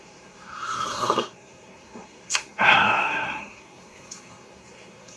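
A man slurping coffee from a small glass cup, then a louder breathy exhale about two and a half seconds in, with a sharp click just before it.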